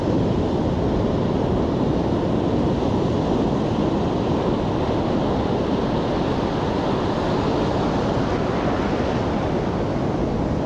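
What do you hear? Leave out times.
Ocean surf washing onto the shore, a steady rush that swells a couple of times as waves break, with wind on the microphone.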